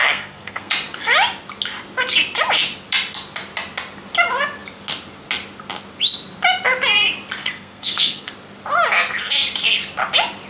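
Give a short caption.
Budgerigar chattering.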